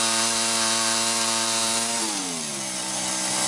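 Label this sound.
bandsaw mill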